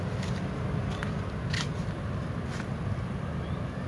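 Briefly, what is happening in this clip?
Riverbank outdoor ambience with a low steady rumble.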